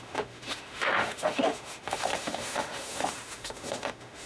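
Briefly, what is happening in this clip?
Pages of a paperback coloring book being turned and smoothed flat by hand: a string of brief paper rustles and rubs.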